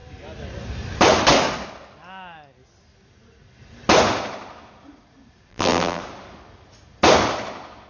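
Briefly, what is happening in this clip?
9mm pistol shots echoing in an indoor range.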